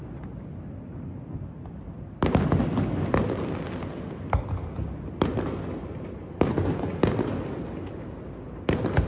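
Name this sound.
fireworks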